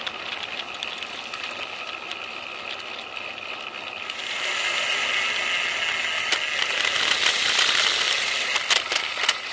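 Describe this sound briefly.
Riding noise picked up by a bike-mounted camera on a moving road bike: steady tyre and wind noise with frequent rattling clicks from the bike and mount.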